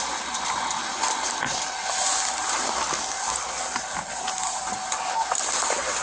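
Clothing rustling against a body-worn camera's microphone during a pat-down search, with a few sharp clicks over a steady hiss.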